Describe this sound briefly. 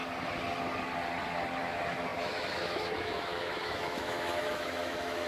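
A steady machine hum with several constant tones running through it, unchanging in level.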